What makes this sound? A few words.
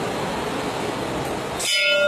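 temple bell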